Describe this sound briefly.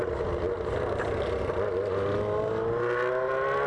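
Yamaha XJ6's inline-four engine through a straight-pipe 8-inch exhaust, running loud as the bike is ridden.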